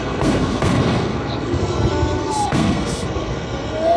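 Aerial fireworks shells bursting, four sharp bangs at uneven gaps. Between them are two long tones that rise and then fall.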